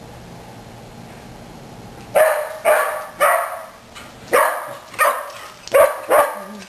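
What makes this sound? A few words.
dog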